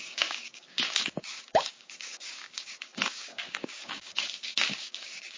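Aerosol spray paint can hissing in short, irregular bursts as a coat of blue paint goes on, mixed with scuffing steps on a plastic drop cloth and cardboard. A brief squeak about one and a half seconds in.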